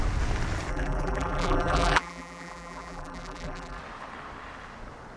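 Snowstorm street noise of wind and traffic: a loud rushing sound with a deep rumble that swells for about two seconds, then cuts off abruptly, leaving a much fainter steady background.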